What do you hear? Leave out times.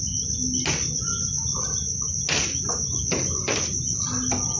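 Night insects trilling steadily at a high pitch.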